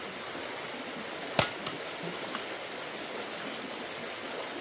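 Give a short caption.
Steady rushing noise of running water.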